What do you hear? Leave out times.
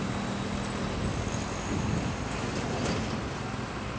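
Tanker truck's diesel engine running as it pulls through a tight bend, with motorcycles passing.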